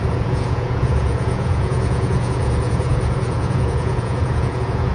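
Deli watercolour coloured pencil scratching back and forth on paper as it shades in colour, over a low steady rumble.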